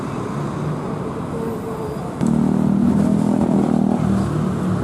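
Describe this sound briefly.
Diesel bus and coach engines running in street traffic.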